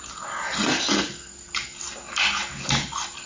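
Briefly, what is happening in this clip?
Close-up mouth sounds of eating rice and chicken curry by hand: chewing and lip smacks, heard as a scattered run of short, wet clicks.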